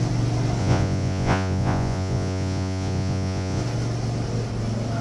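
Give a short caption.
Covered market ambience.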